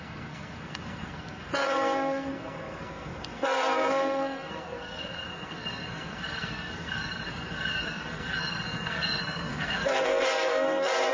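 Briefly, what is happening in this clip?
A CSX GE ET44AH diesel locomotive running light rumbles past at low speed.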